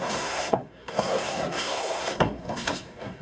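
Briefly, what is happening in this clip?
Hand plane shaving along a wooden board: two long strokes.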